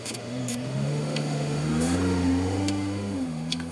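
A car engine running nearby, rising in pitch and loudness to a peak about halfway through and then easing off, as a car revs or drives past. A few separate metallic clicks from a ratchet tightening the oil strainer cover nuts under an air-cooled VW Beetle are heard over it.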